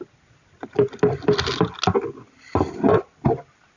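A quick, irregular run of about a dozen knocks and clatters, things being handled and bumped close to the microphone.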